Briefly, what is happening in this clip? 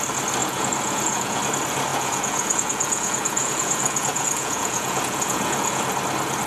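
A steel scriber scratches a few short marks on a mild steel bar.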